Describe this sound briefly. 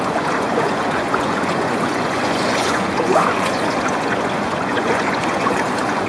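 Steady rush of a flowing river's current around a wading angler, with a few faint ticks over the top.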